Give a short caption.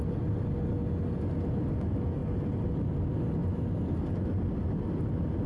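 Steady cabin roar of an Airbus A319-111 in flight, the engine and airflow noise heard from a window seat while descending low over the city on approach, with a steady tone running through it.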